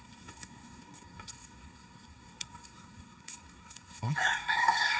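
Scattered light clicks and taps, then about four seconds in a rooster crows loudly: one long, high call that carries on past the end.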